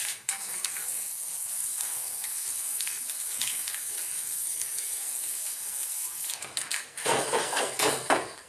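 Aerosol spray can hissing steadily for about seven seconds as clear sealer is sprayed over a finished spray-paint painting. Near the end the hiss stops and a few loud knocks and clatters follow.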